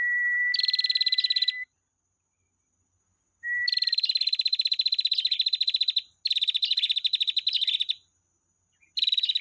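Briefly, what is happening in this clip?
Female prenjak (prinia) giving its long 'tir' call.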